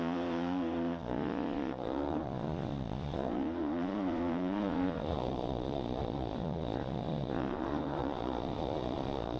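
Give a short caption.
Motocross bike engine heard up close from a camera mounted on the bike, revving up and dropping back over and over as the rider accelerates and backs off around a dirt track.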